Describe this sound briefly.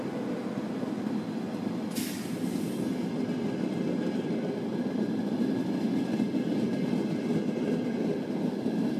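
An RFI ETR 500 high-speed diagnostic test train passing through a station.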